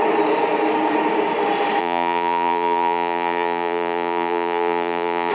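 Distant WDG4 diesel locomotive approaching, its two-stroke diesel engine a steady drone with a few held tones over a noisy background.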